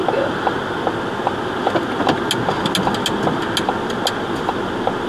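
Car turn-signal indicator ticking evenly, about two and a half ticks a second, over a faint cabin hum, with a short run of sharper clicks and light rattling in the middle.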